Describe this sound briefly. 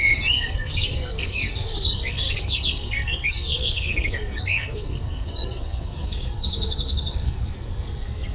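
Birds chirping and trilling in a busy chorus.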